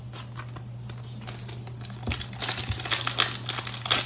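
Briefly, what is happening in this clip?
Plastic wrapper of a Donruss basketball card pack being torn open and crinkled by hand.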